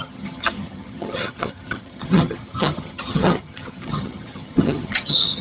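Close-up eating sounds: chewing and lip smacks while fingers pick at grilled chicken and leafy greens, heard as scattered short clicks and soft knocks. A brief high chirp comes about four and a half seconds in.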